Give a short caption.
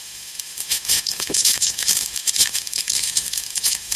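Hands handling power cords, tools and a wooden record player cabinet: scattered small clicks, taps and rustles.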